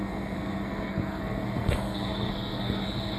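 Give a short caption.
Steady low mechanical hum of an aquarium air pump running a sponge filter.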